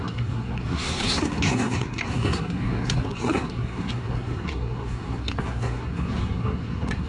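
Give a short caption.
A person eating Top Ramen instant noodles with chopsticks: wet chewing and small mouth clicks.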